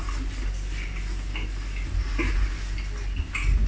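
A man chewing a mouthful of chilli dog with his mouth closed: a few faint, irregular clicks over a low steady hum.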